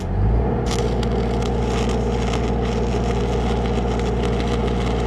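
Stick-welding arc from a 1/8-inch 6010 electrode, struck about half a second in and then crackling steadily as the rod is dragged along the joint between a 1/8-inch steel plate and thin gate tubing. A steady low machine hum runs underneath.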